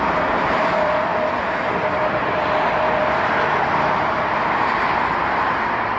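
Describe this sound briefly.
Boeing 737's twin jet engines running at low thrust as the airliner taxis and turns on the runway.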